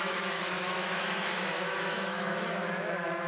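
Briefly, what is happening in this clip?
Several 125 cc underbone racing motorcycles running hard together, engines revving high. The pitch climbs and dips as they accelerate and shift through the gears.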